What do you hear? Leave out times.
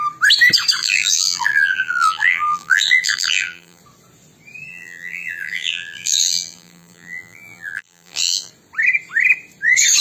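White-rumped shama (murai batu) singing in its sharp, energetic 'fighting' style.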